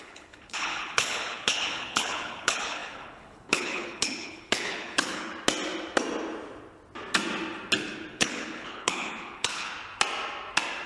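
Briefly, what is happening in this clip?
A hatchet chopping down through a deer carcass's backbone, splitting it into two sides.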